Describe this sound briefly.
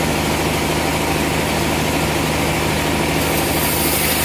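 Large log band saw running steadily, its blade sawing a trembesi (rain tree) log fed past on a rail carriage.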